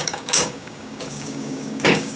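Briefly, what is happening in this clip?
Plastic K'NEX balls clattering through a ball machine's track and helix.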